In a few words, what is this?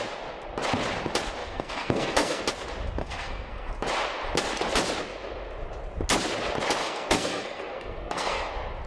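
gunshot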